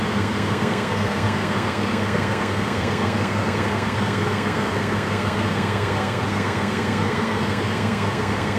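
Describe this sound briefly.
Steady electric fan hum with an even hiss, unchanging throughout.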